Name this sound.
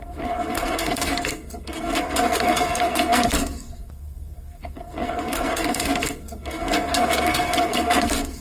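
machine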